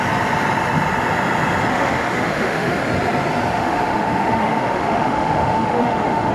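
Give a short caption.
Steady exhibition-hall din: radio-controlled model trucks running on a model course amid crowd chatter.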